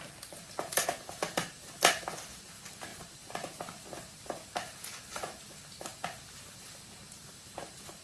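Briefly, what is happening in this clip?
Italian greyhound gnawing on a dried pig ear: irregular crunches and cracks of tough chew being bitten.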